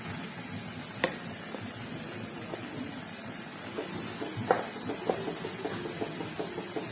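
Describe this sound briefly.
A wet ground paste sizzling hard in hot mustard oil in a pan, a steady hiss as the water from the paste fries off.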